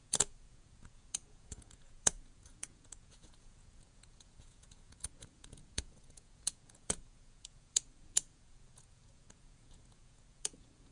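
Steel lock pick and tension wrench working the pins of a K1 Locks Unkle Billy brass challenge lock during single-pin picking: sharp, irregular metal clicks and ticks, some louder than others, as the pick lifts and drops pins.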